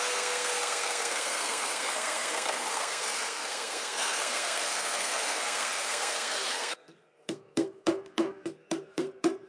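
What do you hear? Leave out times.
Electric chainsaw running steadily and cutting into a poplar log.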